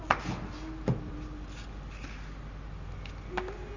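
Car door being unlatched and opened: a few sharp clicks and knocks, the loudest about a second in, over a steady low hum.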